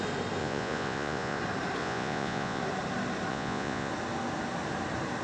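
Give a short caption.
LRT Line 1 third-generation (3G) light-rail train running past close by on the elevated track, a steady loud rumble of wheels on the rails.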